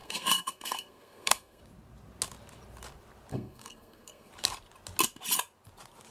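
Irregular light clicks and clinks of a small hard object being handled, about a dozen sharp strikes, several with a brief ringing note, the loudest about a second in.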